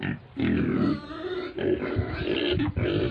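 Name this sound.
pig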